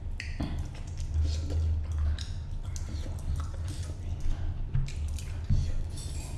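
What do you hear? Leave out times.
Close-up eating by hand: fingers squishing and mixing rice and fish curry on a tray, with wet chewing and lip-smacking in quick, irregular clicks, over a low steady hum.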